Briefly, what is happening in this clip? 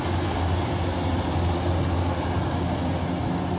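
Kubota DC-105X combine harvester working a rice field.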